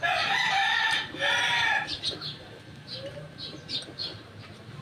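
A rooster crows once, loud, for about two seconds, with a short break in the middle of the call.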